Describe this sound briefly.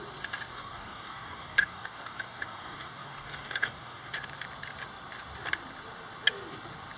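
Rigid 3D-printed plastic parts being handled and fitted together by hand.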